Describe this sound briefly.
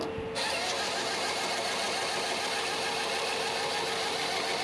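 A log being forced through the splitting wedge of a Halverson HWP 150 skid-steer firewood processor, the wood cracking and splintering in sharp snaps. Underneath.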